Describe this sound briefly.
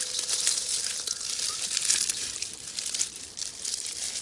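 Dry columbine seed heads and stalks crackling and rustling continuously as they are handled and crumpled by hand.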